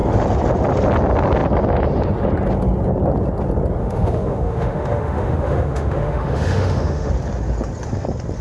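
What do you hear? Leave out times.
A 4x4 driving on a paved road: a steady engine and tyre rumble, with wind buffeting the camera microphone.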